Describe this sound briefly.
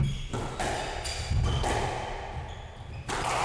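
Squash rally.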